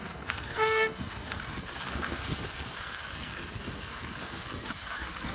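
A car horn gives one short toot about half a second in, over the steady road noise of tyres rolling along a wet, muddy dirt track.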